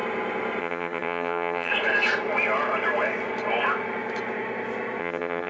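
Sound system of a Lionel Burlington F3 diesel model locomotive playing its diesel engine sound, running steadily after the dispatcher start-up call, with a voice briefly heard about one and a half to three and a half seconds in.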